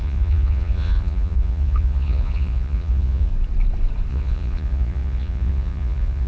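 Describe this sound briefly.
Kayak paddling: paddle blades dipping and water splashing and lapping against the hull, over a steady low rumble of wind on the microphone.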